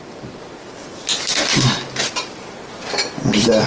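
A short cluster of sharp clicks and rustling handling noises about one and a half seconds in, from someone moving around at a workbench, then a man's brief 'uh' near the end.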